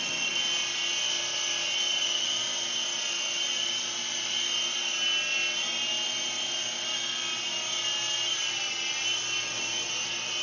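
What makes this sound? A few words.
RC helicopter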